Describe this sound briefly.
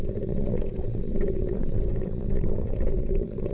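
Mountain bike riding a dirt singletrack: a steady rumble of tyres on dirt, with frequent rattles and knocks over bumps.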